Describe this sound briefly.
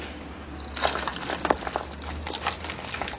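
Potting soil being scooped by hand and poured into a plastic seedling tray.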